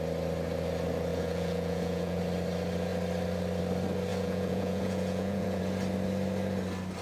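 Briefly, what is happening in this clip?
DAF XF95 430 truck's diesel engine heard from inside the cab, pulling steadily with its note slowly climbing.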